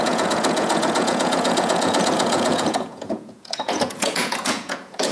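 Domestic sewing machine stitching at an even pace, about ten stitches a second, while topstitching a seam. It stops about two and a half seconds in, followed by a few irregular clicks and rustles of handling.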